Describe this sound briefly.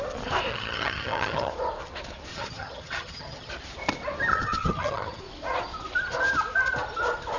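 Two dogs at play, whining and yipping in short high squeaks.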